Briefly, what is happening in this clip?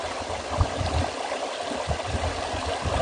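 Small rocky stream flowing steadily over stones, with irregular low rumbles now and then.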